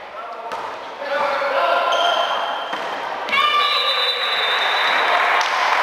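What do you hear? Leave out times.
Indoor volleyball play in a sports hall: women players and spectators shouting and cheering, with thuds of the ball being served, hit and bouncing on the court.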